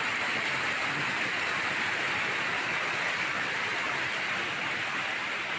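Stream water rushing steadily over a small concrete weir, an even hiss that eases a little toward the end.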